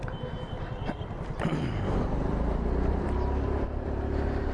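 Motor vehicle engine running with road noise. About one and a half seconds in, its pitch drops quickly and settles into a steady low hum.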